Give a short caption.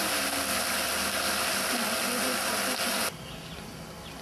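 Steady rushing splash of a fountain jet playing into a pond.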